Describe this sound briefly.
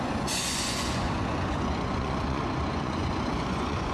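Double-decker buses driving past.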